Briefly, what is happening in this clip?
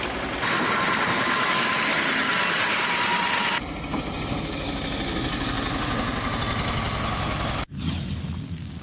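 Diesel tractor engines running with a fast, even pulse, heard across several edited shots. The sound changes abruptly at each cut.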